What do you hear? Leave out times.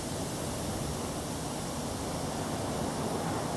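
Steady outdoor background rush.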